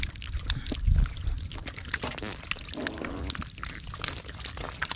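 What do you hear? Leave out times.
Wet mud squelching and slapping, with many small sharp wet clicks, as a pile of live catfish wriggle in shallow mud and are handled by hand.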